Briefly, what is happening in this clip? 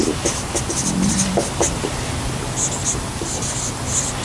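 Dry-erase marker writing on a whiteboard: faint squeaky strokes in short runs, with a few soft taps, over a low steady hum.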